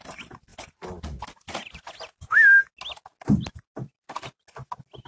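A caged quail gives one short chirp about two and a half seconds in, rising then holding, the loudest sound here, with a faint higher peep just after it. Scattered light clicks and taps run through around it.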